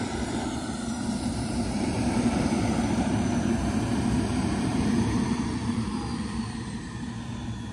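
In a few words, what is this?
jet turbine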